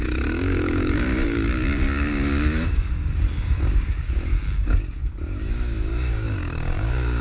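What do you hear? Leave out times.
A 450cc four-stroke motocross bike's engine revs up and down repeatedly under race throttle over a heavy low rumble.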